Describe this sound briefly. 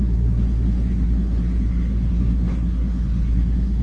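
Honda Civic Si (FA5) 2.0 L four-cylinder engine. First it is heard running with an exhaust leak at the header: the donut gasket to the mid-pipe is missing, leaving what is effectively an open header.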